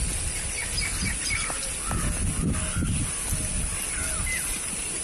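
Small birds chirping and calling in short scattered notes over a steady high hiss, with a few soft low thumps about one and a half to two and a half seconds in.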